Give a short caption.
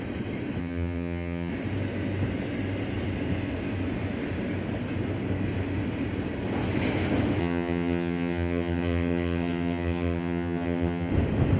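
BNSF freight train cars rolling past.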